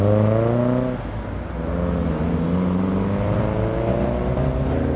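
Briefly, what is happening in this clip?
Several classic Mk2 Ford Escorts accelerating away one after another. Their engines rev up and drop back again and again as they pull off and change gear.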